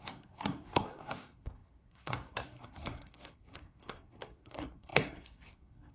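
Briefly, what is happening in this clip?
Precision screwdriver loosening the captive bottom-cover screws of a Lenovo ThinkPad T16 Gen 2 laptop: irregular light clicks and ticks of the bit on the screws and the case, with the tool and laptop being handled between screws.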